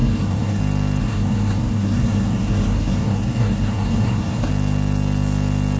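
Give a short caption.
Steady electrical mains hum with a constant hiss, picked up through the sound system or recording line, with a few faint clicks.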